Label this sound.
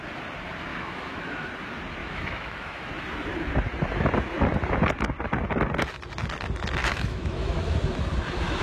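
wind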